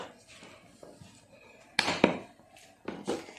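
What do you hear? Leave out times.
Hard plastic clicks and knocks as a toy kitchen-set carry case is unlatched and opened, with a few separate sharp knocks.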